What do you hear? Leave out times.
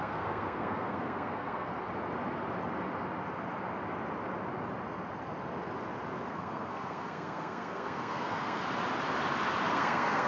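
Road traffic noise from cars passing along the embankment road, a steady rumble.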